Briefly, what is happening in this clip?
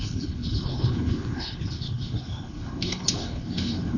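Small birds chirping repeatedly in the background, over a steady low rumble.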